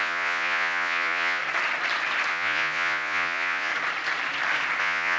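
Audience applauding steadily at the close of a lecture, many hands clapping at once.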